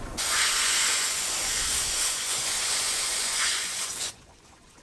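Garden hose spray nozzle jetting water onto a cleaned blue claw crab and the cleaning table, rinsing out the guts. The hiss starts about half a second in and cuts off suddenly after about four seconds.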